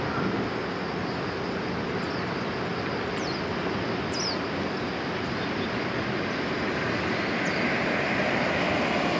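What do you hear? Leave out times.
Steady waterside background noise, an even rushing hiss without clear tones.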